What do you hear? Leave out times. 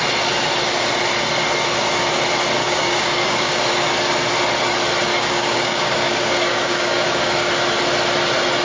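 Small bench-top power sander running steadily while plastic slider pieces are shaped against its disc: a continuous whirring hiss with a steady hum under it.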